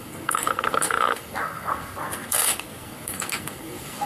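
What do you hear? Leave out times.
Small plastic sewing clips clicking and sliding on a hard tabletop as they are set down and nudged into place one by one: a faint, irregular string of clicks and short scrapes.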